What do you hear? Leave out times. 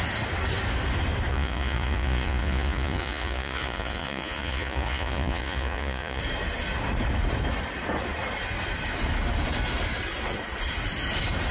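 Union Pacific double-stack intermodal freight train's container well cars rolling past: a steady low rumble of steel wheels on rail, with a faint high wheel squeal now and then.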